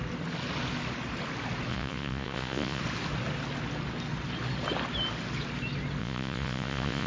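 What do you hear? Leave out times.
Small lake waves lapping and washing on a sandy shore, over a steady low hum.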